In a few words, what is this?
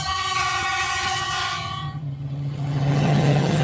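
train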